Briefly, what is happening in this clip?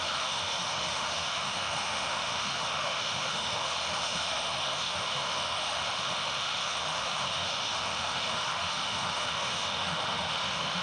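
Airbus H225M Super Cougar helicopter running on the ground with its rotors turning: a steady, loud whine from its twin Makila 2A1 turboshaft engines over the noise of the rotors.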